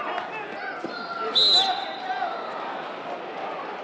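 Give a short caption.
Hubbub of many voices around a busy wrestling hall, with scattered thuds from bodies and feet on the mats.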